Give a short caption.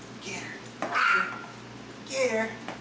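Chihuahua puppy yipping: a faint short yelp.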